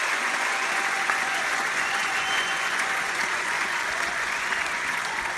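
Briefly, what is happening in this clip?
Large arena crowd applauding, with a few whistles rising and falling above the clapping.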